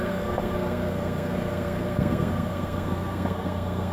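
Steady low electrical hum with faint hiss, with a small brief rustle about two seconds in.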